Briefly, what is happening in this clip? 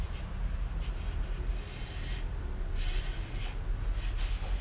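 Short, irregular scraping strokes of a small hand tool working cement on the roof edge of a miniature cement house, over a steady low rumble.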